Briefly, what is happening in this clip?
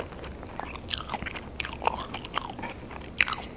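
Close-miked chewing and biting of seasoned French fries, a dense run of moist mouth clicks and crisp crunches, over a faint steady low hum.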